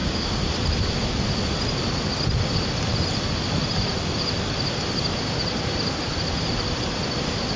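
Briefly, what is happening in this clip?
Insects in the grass: one steady, unbroken high-pitched buzzing trill, over a faint low rumble with a few soft bumps.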